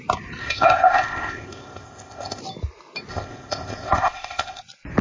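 Dog eating from a double-wall titanium bowl, the metal bowl clinking faintly several times with a short ring, the loudest clink about four seconds in.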